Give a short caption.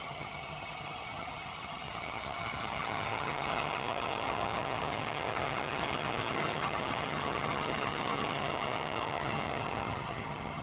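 Freight train's container and flat wagons rolling past, with a steady rumble and clatter of wheels on the rails.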